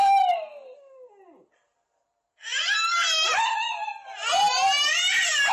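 Pug howling in three long calls: the first falls in pitch, then after a short pause come two long wavering howls.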